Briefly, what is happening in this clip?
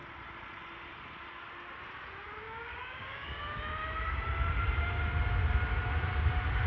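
Boeing 787-9 Dreamliner's jet engines spooling up for takeoff.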